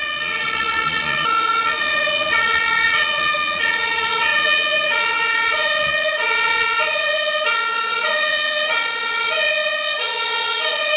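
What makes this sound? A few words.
fire engine siren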